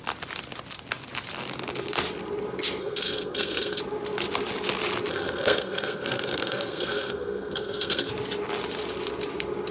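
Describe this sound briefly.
Cardboard of a cornstarch box and its tape being torn and crumpled off a block of oven-baked cornstarch: irregular crinkling and tearing with a few sharp snaps.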